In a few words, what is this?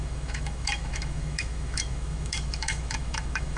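allen key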